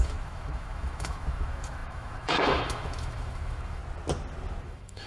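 Sharp metal clicks and taps about a second apart, with one louder clack about two seconds in, as a steel pick works at the inner seals of a log splitter's hydraulic cylinder part. A low steady hum runs underneath.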